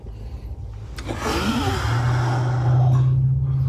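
A man's long, breathy exhale, starting a little over a second in, over a low steady hum.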